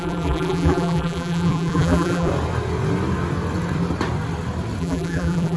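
Several demolition-derby car engines revving at once, their pitch rising and falling, with a single sharp crack about four seconds in.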